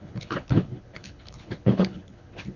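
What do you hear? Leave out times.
Irregular small metallic clicks and taps as a steel spiral lock is worked into the wrist-pin groove of an aluminium piston with a small screwdriver, and the piston and rod assembly is handled on the bench.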